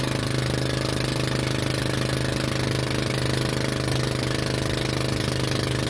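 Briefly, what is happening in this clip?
Motorboat engine running steadily at speed while towing, a constant drone with a strong low hum, over a hiss of wind and rushing water.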